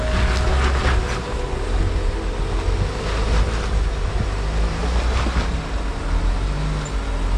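A 4x4's engine running at low revs with a steady low rumble as it crawls along a rough trail, with a few knocks about half a second in and again near the middle.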